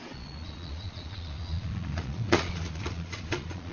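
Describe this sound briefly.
Sharp clicks and knocks of camp gear handled on a steel mesh table mounted on a spare tyre: a metal box's lid and latches and other items set down, some with a short metallic ring, over a low steady rumble.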